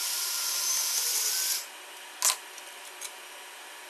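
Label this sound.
band saw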